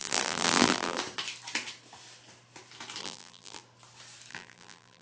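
Kitchen knife slicing through packing tape on a cardboard shipping box: a loud tearing rasp for about the first second, then lighter scratches and taps of the blade along the tape and cardboard.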